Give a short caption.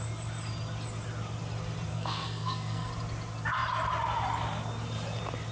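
Wild turkey gobbling.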